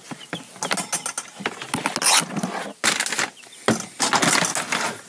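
Handling noise around a brooder: a run of sharp knocks, clicks and rustles as the metal clamp heat lamp and the plastic brooder bin are moved about.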